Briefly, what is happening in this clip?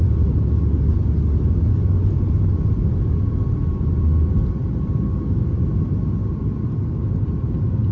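Boeing 737 MAX 8 cabin noise with its CFM LEAP-1B engines running: a loud, steady low roar of engine and airflow.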